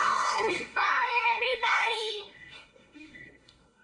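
A young child's voice: a squeal that swoops up and down in the first second, then two long held notes, the second sliding slightly down at its end.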